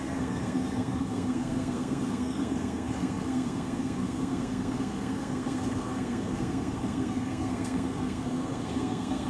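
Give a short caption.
Steady drone of idling engines and road traffic, holding level throughout.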